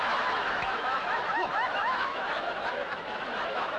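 Studio audience laughing, many voices together, the laughter gradually dying down.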